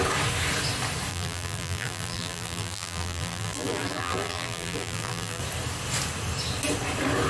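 Nendran banana slices deep-frying in hot oil with a steady sizzle, and a few sharp clinks of a wire-mesh skimmer against the pan as the chips are scooped out.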